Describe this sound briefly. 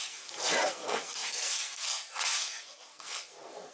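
Dry palm-leaf thatch rustling and scraping in irregular bursts as it is handled and pressed into place on a wooden roof frame.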